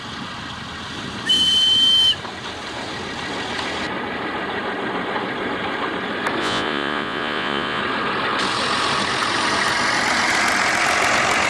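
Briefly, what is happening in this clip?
Small narrow-gauge diesel locomotive running steadily as it approaches hauling a train of wagons, growing louder as it comes near.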